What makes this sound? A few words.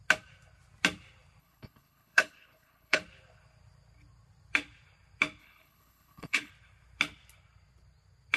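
hammering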